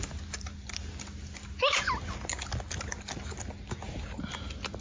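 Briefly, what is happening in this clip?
A monkey chewing and crunching food close by: scattered small crunching clicks over a faint steady hum.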